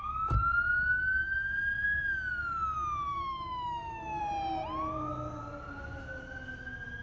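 Fire engine siren wailing: the pitch climbs, then falls slowly over a few seconds and climbs again about four and a half seconds in. A single sharp click comes just under half a second in.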